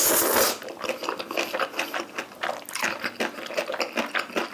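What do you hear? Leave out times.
A person eating ramen noodles and rice cakes.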